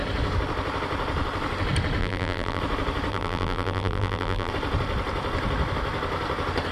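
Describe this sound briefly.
Kawasaki Ninja 250R's parallel-twin engine running steadily at low revs as the motorcycle rolls slowly away.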